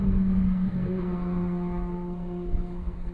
walking on the Road, Traffic Sound, Birdsong
Germany, 11 May 2014, 16:01